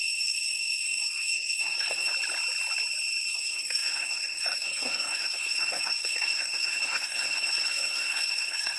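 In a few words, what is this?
water splashing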